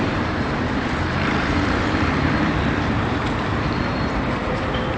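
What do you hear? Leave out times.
Urban traffic rumble from passing vehicles.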